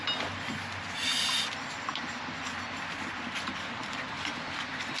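New serpentine belt being worked by gloved hands around a Mercruiser 5.0L V8's pulleys: scattered light clicks and rustles, the sharpest about two seconds in and near the end, over a steady low hum.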